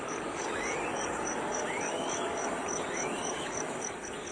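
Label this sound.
insects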